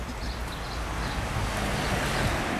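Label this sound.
wind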